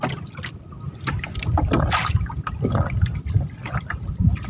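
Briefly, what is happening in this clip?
Lake water splashing and dripping as a wet gill net is pulled by hand over the side of a small boat, with several short sharp splashes scattered through and a low steady rumble underneath.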